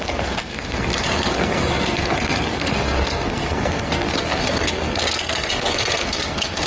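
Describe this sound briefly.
Small caster wheels of a Gait Harness System walking frame rolling over rough asphalt: a steady gritty rattle full of small clicks, with a low rumble underneath.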